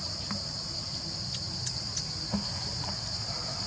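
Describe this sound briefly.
Steady, high-pitched chorus of insects, a continuous drone with no break, with a few faint clicks scattered through it.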